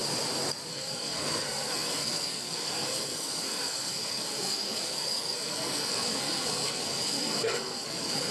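Food sizzling on a flat-top griddle with a steady hiss. Metal spatulas or tongs clink and scrape against the griddle a few times near the end.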